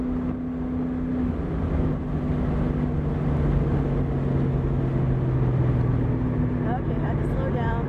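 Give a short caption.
1971 Pontiac Firebird's engine running at steady track speed, heard from inside the car. Its pitch holds through most of the lap.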